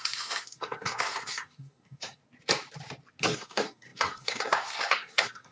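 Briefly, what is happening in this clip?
Foil trading-card pack wrappers being torn open and crinkled, with cards handled in the hands.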